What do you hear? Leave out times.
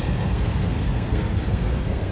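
Freight train cars (tank cars and hoppers) rolling steadily past: a continuous rumble of steel wheels on rail.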